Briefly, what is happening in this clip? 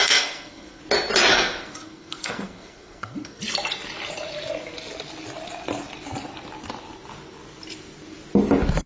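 A beer bottle opened with a bottle opener: metal clicks and two loud bursts as the cap comes off.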